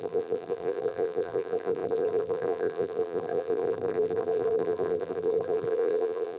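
Underwater recording: a dense, irregular crackling and bubbling starts suddenly and thins out toward the end, over a steady low hum.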